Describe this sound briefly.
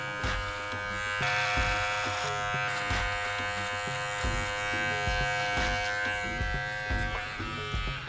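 Electric beard trimmer with a number one guard buzzing steadily as it cuts stubble.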